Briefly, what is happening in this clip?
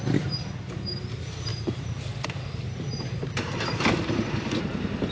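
ATV engine running at low speed on a rutted dirt trail, with several sharp knocks and rattles as the machine jolts over bumps.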